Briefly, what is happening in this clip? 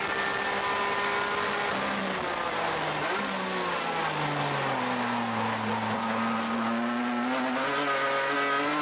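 Race-prepared BMW E46 M3's straight-six engine at full throttle, heard from inside the cockpit.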